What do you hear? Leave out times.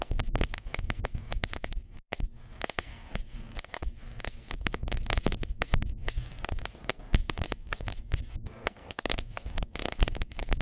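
A long strip of firecrackers going off in a rapid, continuous string of loud cracks and bangs. It starts abruptly and keeps going with only momentary dips.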